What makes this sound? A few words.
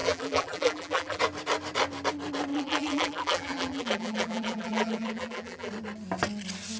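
metal file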